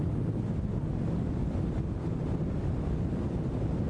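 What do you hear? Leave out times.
Heavy wind buffeting on a GoPro microphone on a McLaren 12C at track speed.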